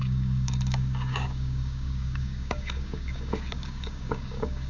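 A metal spoon clicking and scraping against a glass mixing bowl while stirring water into flour for a dough, after a short pour of water from a plastic bottle near the start. A steady low hum runs underneath.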